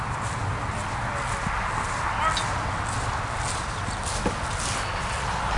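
Steady outdoor background noise with faint distant voices and a few light clicks, ending in a sharp knock.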